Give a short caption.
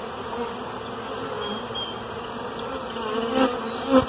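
Honeybees buzzing around an open nucleus hive, a faint steady hum.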